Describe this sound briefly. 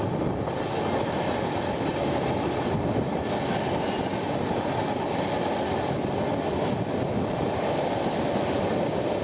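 Express train coach running at speed through a station without stopping: steady, loud noise of the wheels on the rails.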